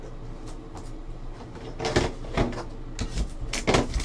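Cardboard trading-card boxes being handled and set down on a tabletop: a few sudden knocks and sliding scrapes, the loudest about two seconds in and again near the end.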